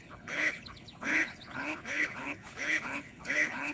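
Duck quacking: a run of short calls, about two a second, each rising and falling in pitch.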